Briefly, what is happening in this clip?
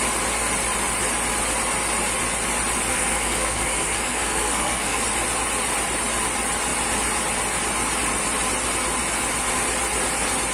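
Large sawmill band saw running and sawing through a huge merbau log: a loud, steady mechanical noise with a constant high-pitched whine over a low drone.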